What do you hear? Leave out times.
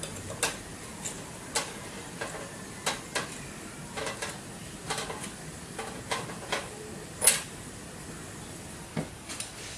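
A metal tool clicking and clinking against ceramic processors and the steel plate of a hot plate, working at caps whose solder is being melted loose. The clicks are light and irregular.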